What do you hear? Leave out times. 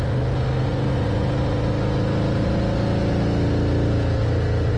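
A motor vehicle's engine running while under way.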